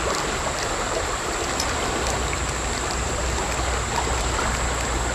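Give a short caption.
Fast-flowing river water rushing steadily over rocks.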